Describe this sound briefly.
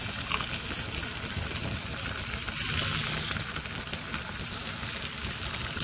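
Raw egg frying on the hot, carbon-crusted bottom of an upturned pot over a hobo stove: a steady high sizzle with small crackles and pops.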